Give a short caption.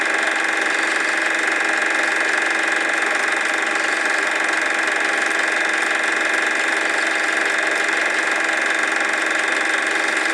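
Super 8 film projector running: a steady mechanical whir of the motor and film transport, unchanging throughout, with a prominent high hum.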